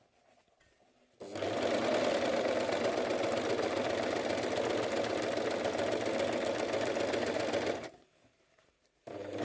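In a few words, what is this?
serger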